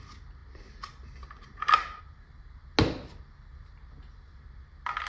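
A few short clicks and scrapes from a CO2 cartridge being fitted into an air-powered less-lethal launcher, with one sharp knock about three seconds in and a short rush of noise near the end.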